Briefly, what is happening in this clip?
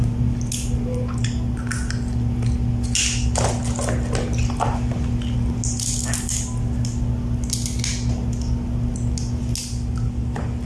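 Cooked blue swimming crab shells being cracked and picked apart by hand, with chewing of the crab meat: irregular short cracks and clicks, a few of them sharper, over a steady low hum.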